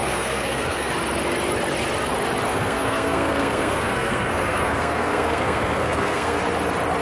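Paramotor engine and propeller running steadily in flight, a loud continuous drone whose pitch wavers slightly, mixed with the rush of air.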